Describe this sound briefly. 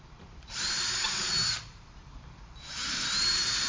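Cordless drill boring into a sailboat's hull in three bursts.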